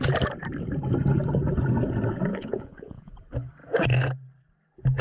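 Pool water sloshing and gurgling around a waterproof action camera as it goes in and out of the water, with a muffled churning while submerged. A louder splash comes about three and a half seconds in and another near the end.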